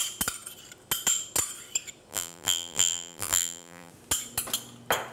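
A spoon tapping and scraping against a small ceramic bowl, a quick irregular run of ringing clinks as minced garlic is knocked out into a saucepan of melted butter. The clinks stop about four and a half seconds in.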